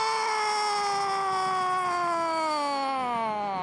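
A football TV commentator's long, drawn-out goal shout: one loud held cry lasting the whole four seconds, its pitch sliding slowly down and then dropping away at the end as his breath runs out.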